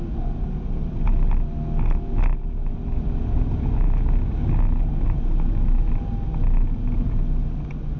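Ford Focus ST driven hard at track speed, heard from inside the cabin: engine and heavy road rumble, swelling and easing every second or so. A few short knocks come between one and three seconds in.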